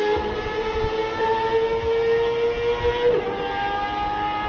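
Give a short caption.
Ferrari Challenge race car engine running at high revs.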